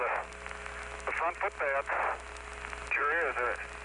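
An Apollo astronaut speaking over the air-to-ground radio link: narrow, tinny speech in three short phrases over a steady hiss and hum.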